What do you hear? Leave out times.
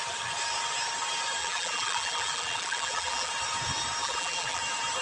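Small corded electric rotary buffer running with a steady whine, grinding against a rubber inner tube to roughen the area around the puncture before a patch goes on.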